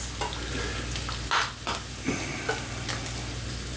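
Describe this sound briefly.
Bacon and mushrooms sizzling faintly in a frying pan on an electric hotplate.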